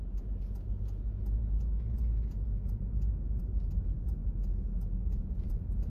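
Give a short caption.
Car driving.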